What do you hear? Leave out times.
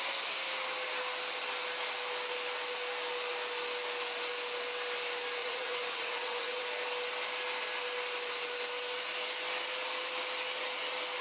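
Angle grinder running steadily as its disc grinds the folded edge off a car door skin, a high whine over a hiss.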